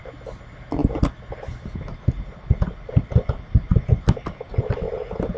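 Typing on a computer keyboard: an irregular run of key clicks, a few of them louder than the rest.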